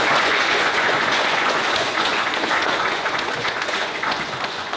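An audience of young schoolchildren applauding, dense clapping that is loud at first and gradually dies away.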